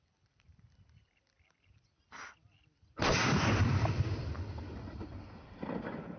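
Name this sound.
artillery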